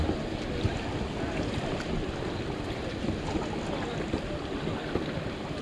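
Steady rushing of a river current, with one sharp knock just after the start.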